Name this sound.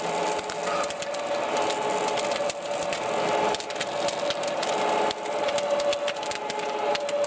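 fire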